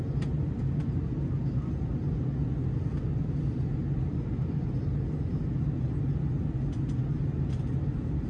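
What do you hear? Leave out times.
Steady low rumble of cabin noise inside an Airbus A321-200 airliner in flight, from its CFM56 engines and the airflow over the fuselage.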